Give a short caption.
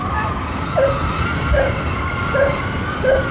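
Whine of a child's battery-powered ride-on toy jeep's electric motor, wavering in pitch.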